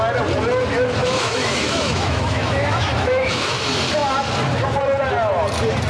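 Drag cars' engines idling at the starting line, a steady low rumble, with people's voices over it.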